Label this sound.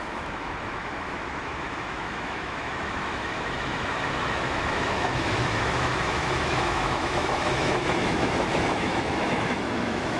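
diesel locomotive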